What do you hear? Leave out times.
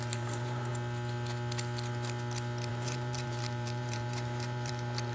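A steady electrical hum.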